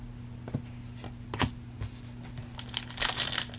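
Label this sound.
card pack wrapper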